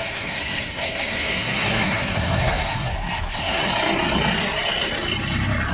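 Car engine and road noise heard from inside the cabin in slow traffic, with other vehicles moving close by.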